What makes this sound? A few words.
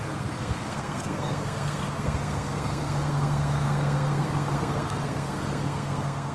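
outdoor ambience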